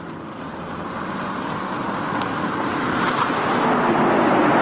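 Vintage sedan driving up, its engine and tyre noise growing steadily louder as it approaches.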